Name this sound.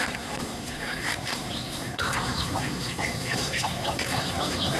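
chicken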